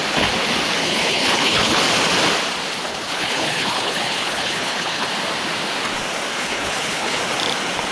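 Surf washing onto a sandy beach, a steady rush that swells and then falls away about two and a half seconds in, with wind on the microphone. A brief low thump about half a second in.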